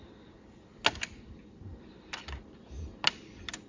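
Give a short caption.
Magnetic pen and small plastic beads clicking against a plastic dot-art board as beads are placed in the grid: about eight light, sharp clicks at irregular intervals.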